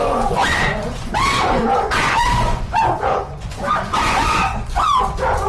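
A dog barking and yelping repeatedly, loud short barks about a second apart.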